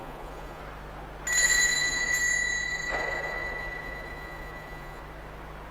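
Altar bell rung by the server at Mass: one bright ring about a second in, fading away over about four seconds.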